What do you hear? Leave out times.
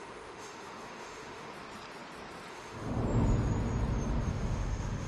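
Franklin River flowing over rocks as a steady rush.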